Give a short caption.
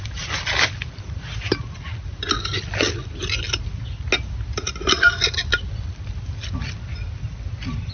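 Irregular clinks and scrapes of a ceramic bowl against a small metal blade and the soil, with rustling of dry leaves as the bowl is propped and the ground worked.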